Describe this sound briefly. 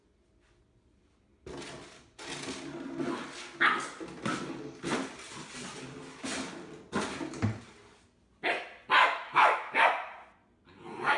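Puppy growling and barking.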